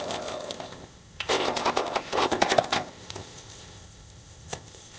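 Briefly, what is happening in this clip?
Juki sewing machine stitching.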